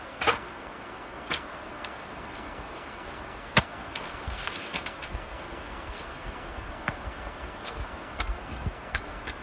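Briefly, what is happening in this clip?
Wind and falling snow hissing, with a few scattered sharp knocks.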